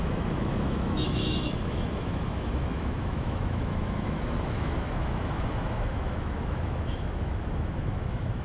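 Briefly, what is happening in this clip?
Busy city road traffic: a steady rumble of engines and tyres, with several short horn toots from surrounding vehicles.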